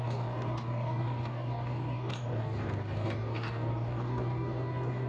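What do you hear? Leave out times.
Farm tractor engine running steadily, its pitch stepping up and down a few times, with a steady high whine alongside and a few light knocks.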